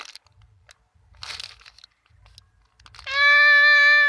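Clear plastic zip-lock bag crinkling as a squishy toy is handled inside it. In the last second and a half comes a loud, steady, unwavering tone with many overtones that cuts off abruptly.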